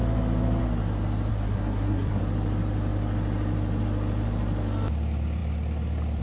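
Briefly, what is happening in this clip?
Engine of a truck-mounted forklift running steadily while it moves and sets down loads, its pitch stepping up and down a few times.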